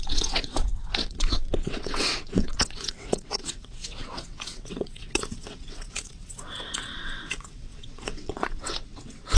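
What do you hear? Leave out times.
Macarons being bitten and chewed close to the microphone by two people: crisp crunches of the shells and soft chewing, in irregular bursts.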